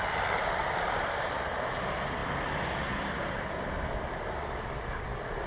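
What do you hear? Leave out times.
Wind buffeting the microphone: a steady rushing hiss.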